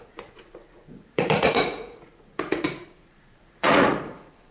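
Short bursts of quick clicks and knocks as bench grinder parts are handled during disassembly, ending with one sharper knock about four seconds in that rings briefly.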